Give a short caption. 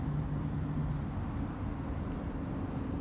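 Low steady rumble of a motor vehicle's engine.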